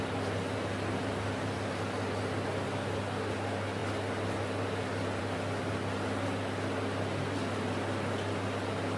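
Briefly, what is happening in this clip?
Steady electric motor hum with a constant rush of moving air, unchanging throughout.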